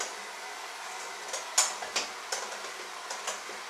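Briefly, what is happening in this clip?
Scattered clinks and knocks of utensils against stainless steel bowls.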